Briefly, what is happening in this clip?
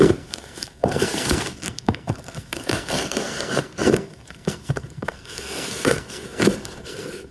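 A package being handled and opened: irregular rustling, crinkling and scraping with scattered sharp knocks and clicks.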